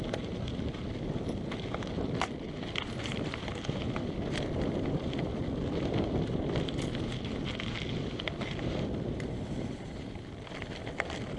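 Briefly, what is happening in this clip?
Heavy wind buffeting on an action-camera microphone as a mountain bike descends a dirt singletrack at speed. Under it run the tyres' rumble over gravel and frequent short clicks and rattles from the bike over the rough ground.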